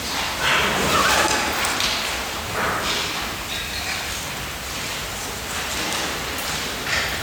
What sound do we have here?
Soundscapes > Indoors
Dipòsit de les Aigües- Universitat Pompeu Fabra Barcelona
This sound features the mix of quiet noises in the Dipòsit de les Aigües library in Barcelona.